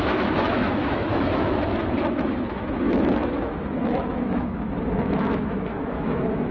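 Aircraft engine noise passing and fading into a low, rolling rumble.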